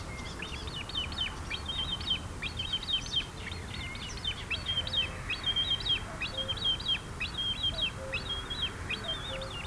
workum, het zool: marina, berth h - the city, the country & me: marina
young coot and cuckoo in the distance
the city, the country & me: june 26, 2011